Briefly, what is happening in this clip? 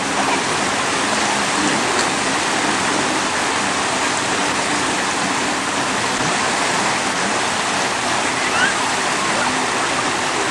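Small sea waves washing in over shallow water at the shore, a steady rushing noise.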